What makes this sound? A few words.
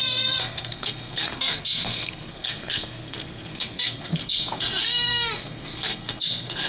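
cat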